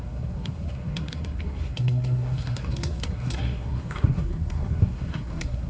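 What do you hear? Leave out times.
Scattered light clicks and taps of small metal parts: machine screws, a small screwdriver and aluminium servo-block brackets handled and screwed together on a servo, over a low rumble of hands on the work.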